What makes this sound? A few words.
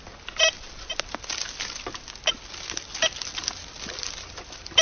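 metal detector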